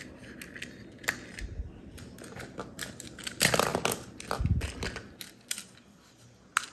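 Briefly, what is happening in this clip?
Small hard-plastic toy figures clicking and knocking as they are handled and set down on a stone countertop.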